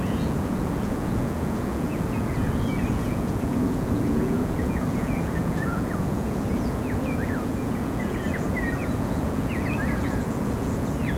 City Atmo B
City atmo recorded with TASCAM DR40 and processed in Adobe Audition CC.
a, ambiance, ambience, ambient, background, city, field-recording, people, soundscape, town, traffic